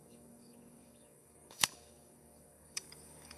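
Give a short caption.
A single shot from an FX Maverick .25 PCP air rifle, picked up by a microphone down-range at the 100-yard target.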